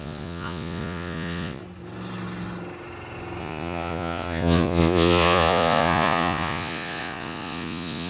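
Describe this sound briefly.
Lincoln Mark VIII's V8 held at high revs through a burnout, with tyre squeal.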